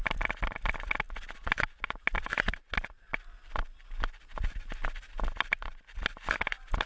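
Fast running footsteps crunching on a loose granular floor, an irregular patter of many steps a second, with bumping and rumble from the body-worn camera jolting along.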